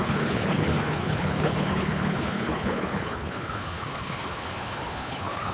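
Low traffic rumble, then a siren wailing with a slow rise in pitch from about halfway through.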